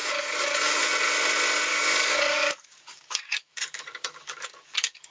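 Sandpaper rubbing against a plywood knob spinning in a drill press chuck, over the steady hum of the drill press. It stops abruptly a little under three seconds in and is followed by a few light clicks and knocks.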